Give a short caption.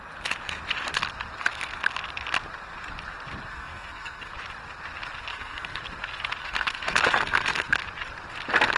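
Noise of riding along: steady wind and rolling rumble on the camera's microphone.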